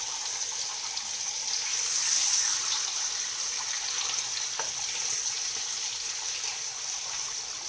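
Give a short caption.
Slices of chicken salami sizzling in hot oil in a frying pan: a steady hiss with scattered small crackles.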